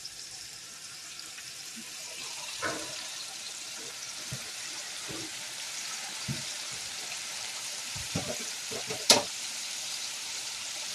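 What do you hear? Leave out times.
Hot oil frying in a pan.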